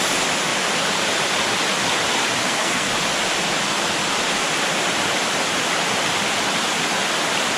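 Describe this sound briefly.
Steady rush of a rocky mountain trout stream running over boulders and riffles.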